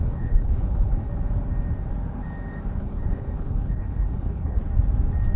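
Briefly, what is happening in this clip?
Wind buffeting the camera microphone: a steady low rumble.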